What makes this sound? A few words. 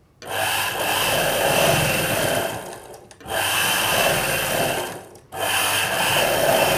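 sewing machine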